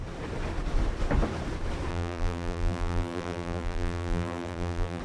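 Small open motorboat under way, its engine running steadily as a low hum, with wind buffeting the microphone and water rushing along the hull.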